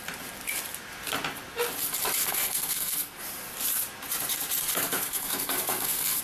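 A toothbrush scrubbing an alcohol-wet circuit board, giving rapid scratchy strokes in bursts of a second or two with short pauses between them.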